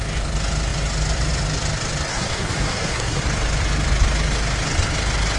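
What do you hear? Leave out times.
Low, steady engine rumble of tractors idling.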